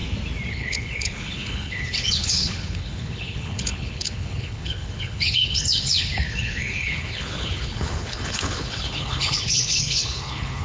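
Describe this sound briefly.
Small birds chirping on and off over a low steady rumble.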